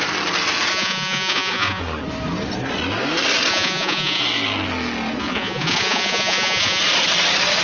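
Car engine revving hard during a burnout: the revs fall away and snap back up several times, over a steady hiss from the spinning tyres.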